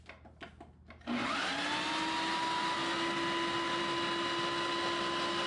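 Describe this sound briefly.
A few light knocks as the lid is fitted on the Ninja food processor jar.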